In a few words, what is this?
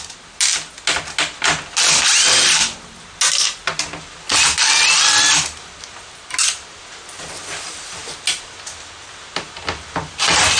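drill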